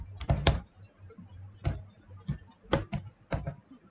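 Typing on a computer keyboard: irregular keystrokes, a quick run of several in the first second, then slower, more spaced presses.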